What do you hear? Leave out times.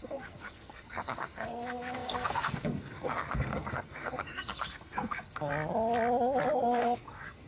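Domestic ducks quacking, loud and nasal, in two long runs of calls.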